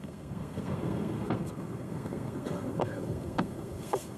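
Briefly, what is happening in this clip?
Aerial fireworks shells bursting: six sharp bangs at uneven intervals, the last three coming quickly one after another, over a steady low background noise.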